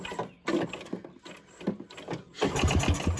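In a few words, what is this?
snowmobile engine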